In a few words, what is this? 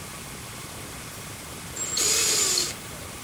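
drill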